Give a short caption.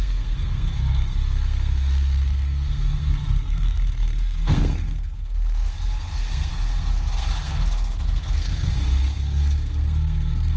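Demolition-derby vehicle's engine running and revving, a heavy low rumble heard from inside the gutted cab, with metal clattering and several sharp knocks.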